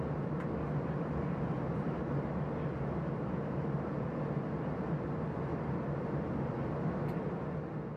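Steady drone of an aircraft in flight, engine and airflow noise heard from inside the cabin; it cuts off suddenly near the end.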